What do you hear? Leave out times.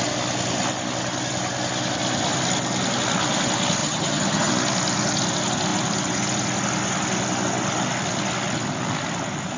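Single-engine propeller aerobatic plane running as it taxis away across the apron.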